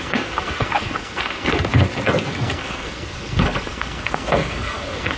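Wheels of a hard-shell suitcase being pulled over rough dirt ground, rattling with a steady low rumble and many irregular clicks and knocks.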